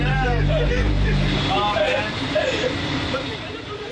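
A steady low motor hum under people talking, cutting off suddenly about one and a half seconds in.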